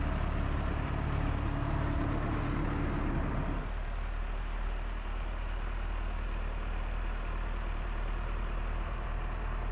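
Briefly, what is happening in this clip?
Valtra N123 tractor's four-cylinder diesel engine under load, driving through deep snow.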